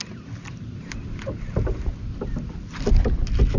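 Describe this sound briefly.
Water lapping against a boat's hull, with a few light clicks from a baitcasting reel during the retrieve.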